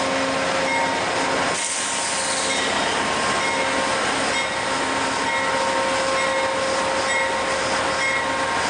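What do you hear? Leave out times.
Amtrak GE P42DC diesel locomotive and Pacific Surfliner bilevel cars rolling past.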